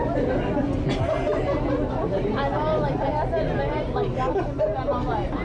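Several people talking and chattering over one another in a crowded restaurant dining room, with no single clear speaker.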